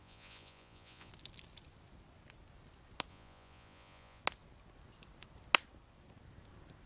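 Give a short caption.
Wood fire crackling: scattered sharp pops and snaps, about five loud ones among fainter ticks.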